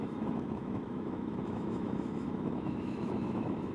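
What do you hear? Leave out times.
Yamaha XT1200Z Super Tenere's 1200 cc parallel-twin engine running under way, mixed with wind noise, as picked up by a microphone inside the rider's helmet.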